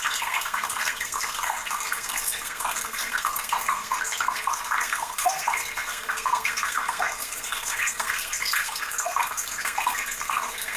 Povoa Das Leiras, Portugal, waterpipe - waterpipe
stereo microphone inside a concrete waterpipe, world listening day, recorded together with Ginte Zulyte
18 July 2012, 14:45